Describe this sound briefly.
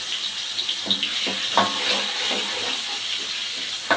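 Blended chili spice paste sizzling in hot oil in a wok, a steady frying hiss.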